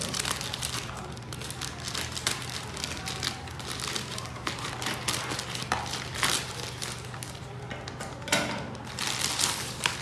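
Crinkling and tearing of a silver plastic mailer pouch as it is cut open with scissors and pulled apart, in irregular bursts, the loudest a little past halfway.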